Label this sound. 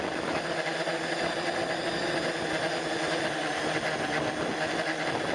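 drone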